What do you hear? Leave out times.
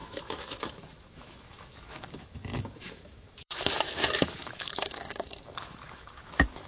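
Drained, blanched mushrooms shaken out of a wire-mesh strainer onto a baking tray, pattering and rustling.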